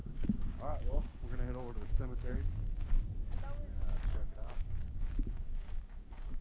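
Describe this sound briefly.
Wind buffeting the microphone.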